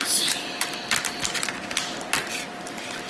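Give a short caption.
Plastic speed-cube pieces clicking and snapping at irregular intervals as edges and corners are pressed into place during reassembly and set down on the table.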